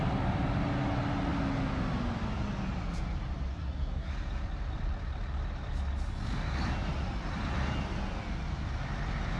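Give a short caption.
Mercedes-Benz Actros 3848 truck tractor's diesel engine running steadily as the truck drives around, its note rising and falling with engine speed.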